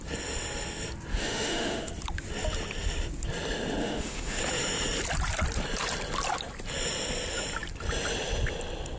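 Water sloshing and splashing as a carp is released from a landing net into shallow pond water, with the loudest splashes a little past the middle.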